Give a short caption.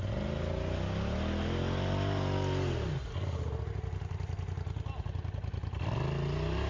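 Arctic Cat Wildcat side-by-side's engine working up a rocky hill climb.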